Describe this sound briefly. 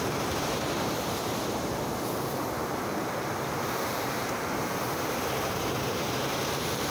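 Ocean surf breaking and washing up a sandy beach.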